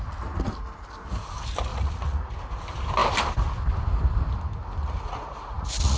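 Knocks and clatter as a shrink-wrapped dishwasher is wheeled on a hand truck over a truck's liftgate, several sharp knocks spread through, over a steady low rumble.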